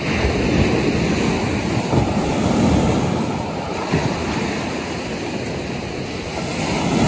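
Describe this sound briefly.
Surf breaking on a shingle or sand beach.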